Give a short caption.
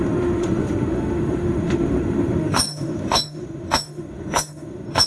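Hammer blows on a hot railroad spike over a small 20-pound steel anvil, each strike ringing sharply.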